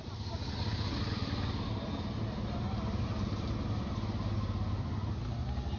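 Small engine of an auto-rickshaw running steadily with a low, pulsing rumble, heard from inside its open cab; it grows louder about half a second in.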